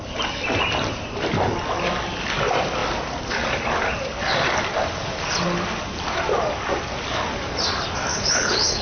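Outdoor ambience with birds chirping here and there, ending in a quick run of about five high chirps near the end.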